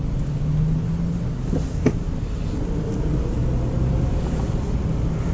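Steady low engine and road rumble heard from inside a moving car, with one sharp click about one and a half seconds in.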